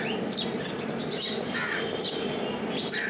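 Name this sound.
birds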